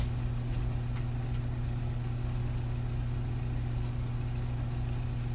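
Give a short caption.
A steady low hum, with a few brief faint taps scattered through it.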